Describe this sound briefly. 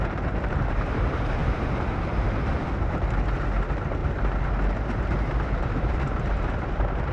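Wooden roller coaster train (The Legend's PTC train on its CCI wooden track) running at speed, heard from on board: a loud, steady rumble with no let-up. It is a notoriously rough-riding track that still pounds its riders.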